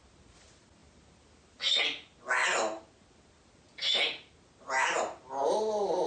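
African grey parrot vocalizing: five short, speech-like mimicked calls about a second apart, the last one longer.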